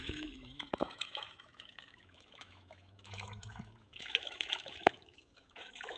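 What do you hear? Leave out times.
Water splashing and sloshing as a netful of small silvery fish thrash in shallow pond water.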